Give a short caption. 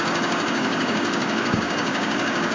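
Steady drone of an engine running at the fire scene, with a held hum and a fast even pulse.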